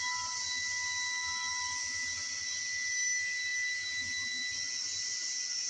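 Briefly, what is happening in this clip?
Sliding-table panel saw running with no wood being cut: its spinning circular blade gives a steady high whine over a hiss.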